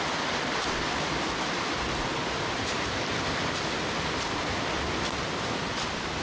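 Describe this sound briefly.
Small mountain stream rushing over rocks, a steady hiss of running water that fades slightly. Faint footsteps on dry leaves and stones tick through it now and then.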